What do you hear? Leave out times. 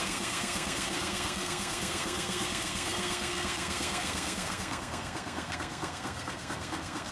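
Steam traction engine running on the belt, its exhaust chuffing in a quick, steady rhythm.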